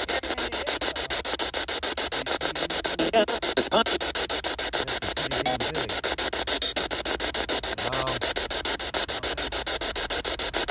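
Loud steady static hiss with a rapid even flutter through it. Brief faint voice-like fragments rise out of it a few times, and these are put forward as EVPs: a phrase heard as 'you ass' and a whisper.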